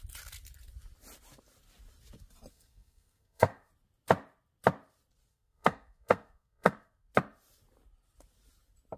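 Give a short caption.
Knife chopping on a cutting board.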